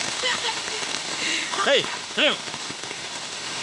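Hail and rain pelting a paved yard: a steady hiss flecked with quick ticks of hailstones. Two short rising-and-falling calls cut through about halfway in.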